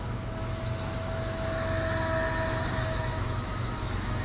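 Blade 130X micro RC helicopter's electric motors and rotors running with a steady high whine, a little louder about two seconds in. Its tail rotor is freshly balanced and runs on new flanged tailcase bearings, and the tail is described as quite smooth.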